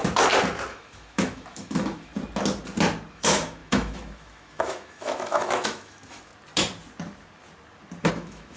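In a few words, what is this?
plastic panels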